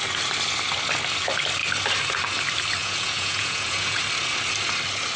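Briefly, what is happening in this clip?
Tap water running steadily into a sink while a clear plastic waste-ink absorber case is rinsed under it.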